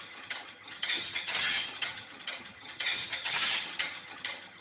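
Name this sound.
stationary engine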